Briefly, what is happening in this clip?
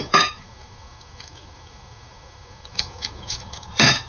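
Metal spoon clicking and tapping against a glass baking dish while soft cream is spooned in and spread.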